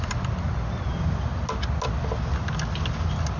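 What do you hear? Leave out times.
Small clicks and taps of hands fitting a ground wire into the terminal block of a variable-speed pool pump's plastic wiring compartment.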